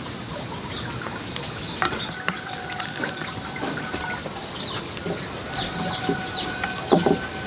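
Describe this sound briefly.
Outdoor ambience.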